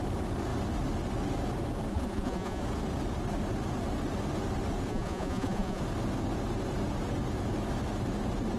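Steady cockpit noise of a Sling light aircraft gliding on final approach with its engine throttled back for a simulated engine failure: a low engine and propeller hum under steady airflow.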